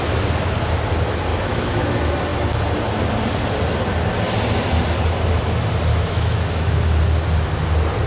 Hepworth Wakefield, West Yorkshire, UK - Hepworth reverberations 2
Another blurred conversation and distant ambient reverb in the Hepworth Wakefield.
(rec. zoom H4n)
6 February, ~16:00